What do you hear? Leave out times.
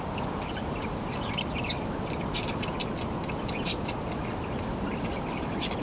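Small pet parrots (budgerigars, cockatiels and kakarikis) calling: many short high chirps and chatter.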